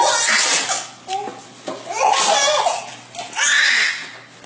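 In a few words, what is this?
baby laughter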